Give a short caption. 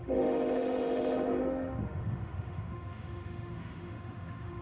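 CSX freight locomotive's air horn sounding the grade-crossing signal: two long blasts, a short one.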